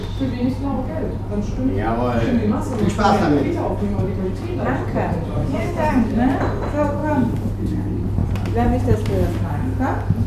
cologne, ubierring, cafe bude - cologne, ubierring, caffe bar 02
gespräche und kaffeemaschine am nachmittag
soundmap nrw
project: social ambiences/ listen to the people - in & outdoor nearfield recordings
south, ubierring, caffe bar, 15 June 2008, ~12:00